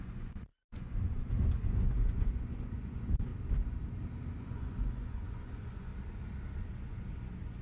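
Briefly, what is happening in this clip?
Low, steady rumble of a car heard from inside the cabin, engine and road noise.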